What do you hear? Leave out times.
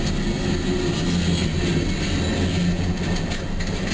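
Empty coal cars of a freight train rolling past close by on curved track: a steady, loud rumble and rattle of steel wheels on rail, with a clickety-clack over the rail joints.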